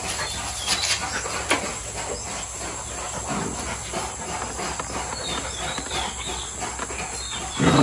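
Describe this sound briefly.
Rottweiler puppy and its Rottweiler mother play-fighting over a cloth.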